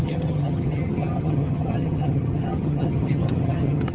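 Moving vehicle's engine and road noise: a loud, steady low rumble, with faint voices in the background.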